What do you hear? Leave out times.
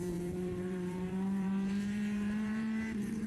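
Autocross race car engines revving hard on a dirt track.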